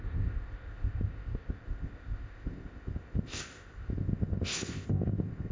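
Low rumble of a heavy vehicle, with two sharp hisses of compressed air from its air brakes: a short one a little past halfway and a longer, louder one about a second later.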